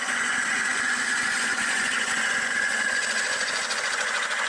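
Metal-working lathe turning a wooden cylinder, the cutting tool shaving it down in a steady continuous cut.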